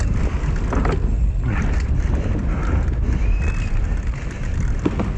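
Downhill mountain bike ridden fast over rough grass: wind blasting the helmet camera's microphone and a steady tyre rumble, with several sharp knocks and rattles as the bike hits bumps. Two brief high whistling tones, one near the start and one about three seconds in.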